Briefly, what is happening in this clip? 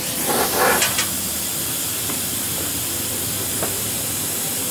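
Plasma cutter cutting metal.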